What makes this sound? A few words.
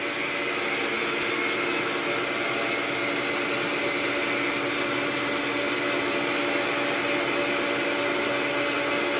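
bandsaw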